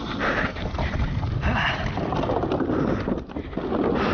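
Scott Scale 970 hardtail mountain bike riding down a dirt trail: tyre rumble over the ground with quick rattles and clicks from the bike, and wind buffeting the microphone.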